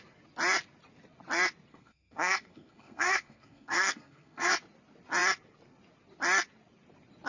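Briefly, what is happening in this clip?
A duck quacking over and over.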